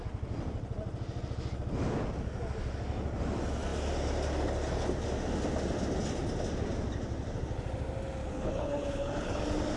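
Heavy truck's diesel engine running as it drives through a rocky stream crossing right alongside, a low pulsing rumble with the wheels churning and splashing through the water.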